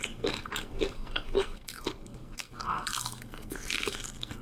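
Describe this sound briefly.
Crispy seasoned fried chicken drumstick being bitten and chewed close to the microphone: a long run of sharp crunches from the fried coating, with chewing between them.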